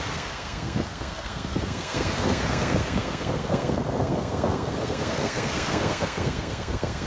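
Sea surf breaking in the shallows, with wind buffeting the microphone; the wash gets louder about two and a half seconds in.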